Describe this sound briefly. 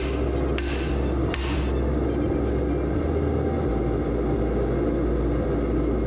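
Hand hammer striking a red-hot forged steel axe head on an anvil, a drift set in its eye, in a long series of sharp ringing blows: driving a maker's mark stamp into the axe face.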